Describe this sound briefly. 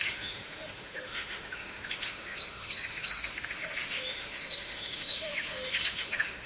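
Several wild songbirds singing together in a natural soundscape.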